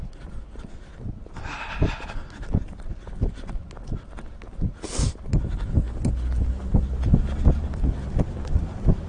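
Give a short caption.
Running footsteps on pavement, a quick steady beat of footfalls with the microphone jostled at each stride.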